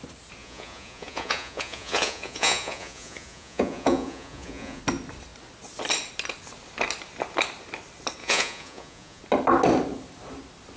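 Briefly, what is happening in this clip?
Wood and tools being handled on a wooden workbench: irregular sharp knocks and clinks in scattered clusters, a thick plank shifted and a wooden handscrew clamp set in place.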